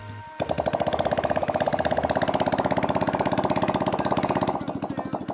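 Honda Click 125 single-cylinder scooter engine, bored up with a PCX 150 cylinder and 58 mm piston, starting on the first try about half a second in with no exhaust pipe fitted. It runs very loud as a rapid chatter of firing pulses straight from the open exhaust port, then settles quieter about four and a half seconds in.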